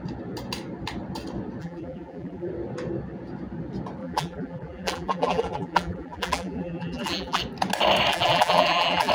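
Hard plastic clicks and rattles of a toy blaster being handled and worked by hand, scattered irregularly, then a louder stretch of dense scraping and clicking for about three seconds from around seven and a half seconds in.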